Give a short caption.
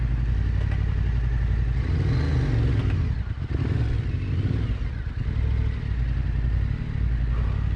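Yamaha Ténéré 700's parallel-twin engine running at low speed while the motorcycle climbs a steep, rocky trail, the revs rising and dropping a few times.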